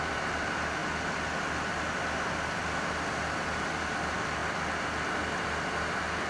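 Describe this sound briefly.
Fire apparatus engines running steadily: a low, even throb with a steady high-pitched whine over it.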